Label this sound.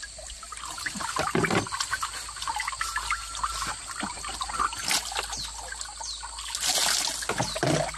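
pouring water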